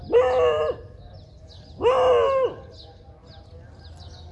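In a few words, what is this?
animal call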